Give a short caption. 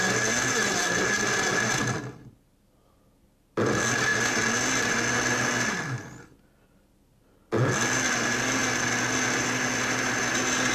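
Farberware heavy-duty blender on its pre-programmed shake setting.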